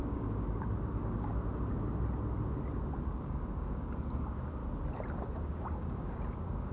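Low, steady rumble of wind and small waves lapping at the lake shore, with a few faint clicks about five to six seconds in.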